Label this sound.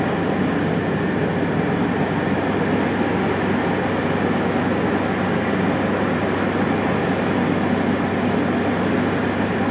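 truck engine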